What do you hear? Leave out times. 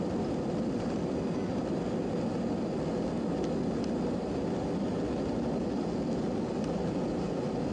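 Steady cabin noise inside a jet airliner taxiing on the ground: the engines run at taxi power under a rushing hum, with a faint high-pitched whine.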